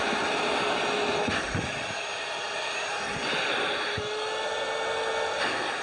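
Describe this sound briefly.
Parkside PALP 20 A1 cordless 20 V air pump running, blowing air through its nozzle into the valve of an inflatable rubber boat's chamber.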